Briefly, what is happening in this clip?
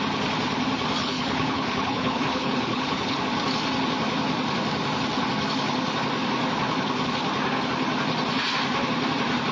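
Small stationary single-cylinder diesel engine running steadily under load, belt-driving a concrete mixer's drum.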